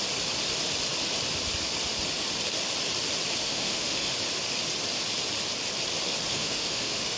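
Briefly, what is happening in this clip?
Wind blowing through trees, the leaves rustling in a steady hiss with no gusts or breaks.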